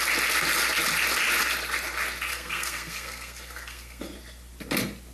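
Audience applauding at the end of a talk, the clapping dying away over the first three seconds or so. A short vocal sound near the end.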